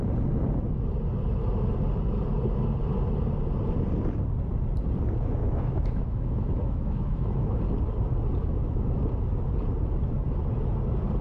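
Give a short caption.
Wind buffeting a bike-mounted action camera's microphone while riding in a race, mixed with a steady rumble from the tyres and road.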